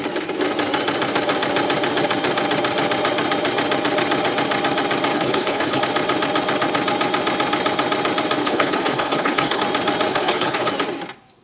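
Portable electric sewing machine running steadily, stitching a decorative stitch along a fabric edge with a fast, even rhythm. It stops suddenly about a second before the end.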